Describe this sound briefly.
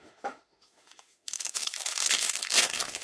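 Trading card pack wrappers from a 2022 Select football hobby box being torn open and crinkled by hand, in repeated bursts of rustling and tearing with short pauses between them.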